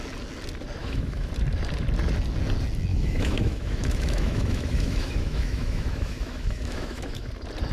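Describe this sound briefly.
Wind buffeting the microphone of a camera on a mountain bike rolling along a dirt singletrack, a steady low rumble with tyre noise and scattered clicks and rattles from the bike over bumps.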